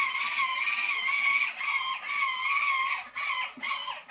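Electric motor of a Fisher-Price Thomas ride-on toy whining as it drives on its plastic track, the pitch wavering with speed. About three seconds in, the whine breaks into short bursts that each wind down in pitch as the drive is switched on and off.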